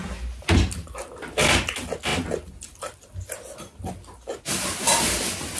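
Close-miked eating sounds from a meal of rice and fish eaten by hand: scattered wet clicks and smacks of fingers in food and of the mouth. About two-thirds of the way in, a steady hiss joins them.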